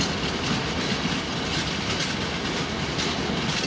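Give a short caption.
A long rake of bogie bulk-powder tank wagons rolling past close by: a steady rolling noise of steel wheels on rail, with a dense, continuous clickety-clack of wheels crossing rail joints.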